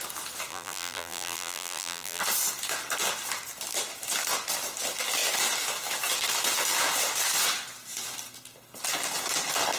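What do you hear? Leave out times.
Newspaper wrapping crinkling and rustling in irregular bursts as it is pulled open and crumpled by hand.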